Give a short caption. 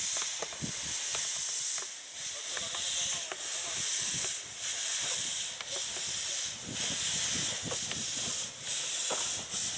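Narrow-gauge steam locomotive.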